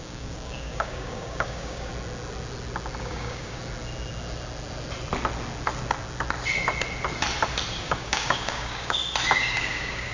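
Table tennis: a few ball clicks, then a fast rally of about four seconds of ping-pong ball clicks off bats and table, with short shoe squeaks on the court floor. The point ends on a forehand smash and applause rises near the end.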